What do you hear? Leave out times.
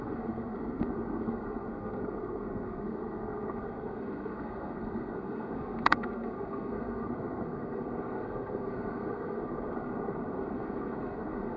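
Steady rumble of a bicycle rolling along an asphalt cycle path.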